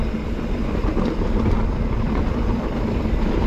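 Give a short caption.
A YT Capra mountain bike rolling over a loose, rocky trail: knobby tyres crunching on gravel and stones with the bike rattling over the bumps, a continuous rough noise.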